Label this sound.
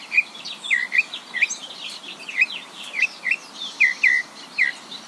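bird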